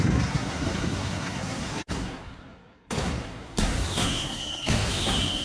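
Street noise with wind on the microphone, cut off about two seconds in. Then fireworks: sudden bangs and crackling, several seconds apart, under a high whistle that slowly falls in pitch.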